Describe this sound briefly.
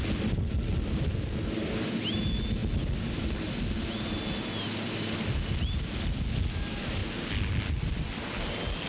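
Sikorsky VH-3 Sea King helicopter (Marine One) lifting off and flying away.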